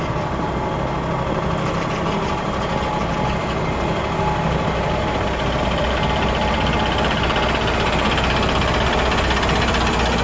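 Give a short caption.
City bus running.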